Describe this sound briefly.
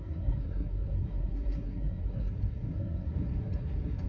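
Inside the cabin of a jet airliner taxiing after landing: a steady low rumble of the engines at idle and the wheels on the wet pavement, with a faint steady whine above it.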